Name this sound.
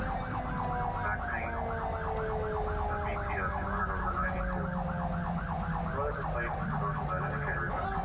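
siren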